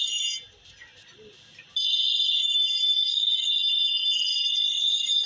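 Steel hatchet head ground against a spinning abrasive grinding wheel: a loud, high-pitched metal screech that stops for over a second near the start as the blade is lifted off, resumes, and stops again near the end.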